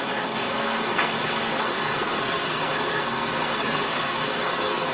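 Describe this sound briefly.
Steady machine noise, a constant hiss and hum with several fixed tones, unchanging throughout.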